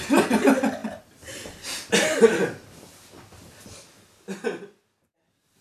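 A few people laughing with a cough, in two loud bursts over the first three seconds and a short one near five seconds, then the sound cuts off suddenly.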